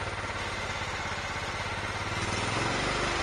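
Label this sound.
lawn mower engine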